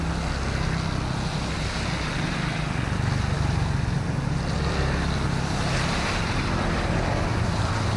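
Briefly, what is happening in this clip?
Road traffic passing on a wet road.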